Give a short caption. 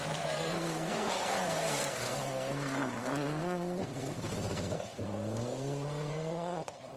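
Turbocharged four-cylinder World Rally Cars at full speed on a gravel stage, one after another. The engines rev hard and the pitch climbs and drops in steps through the gear changes, with the hiss and spray of sliding tyres on loose gravel.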